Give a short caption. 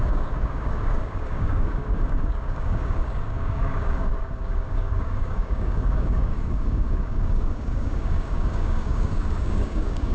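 Wind buffeting the microphone of a moving e-bike: a steady, fluttering rumble with road and traffic noise beneath.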